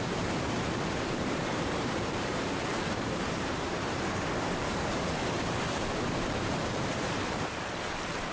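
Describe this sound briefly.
Ocean waves washing on a shore.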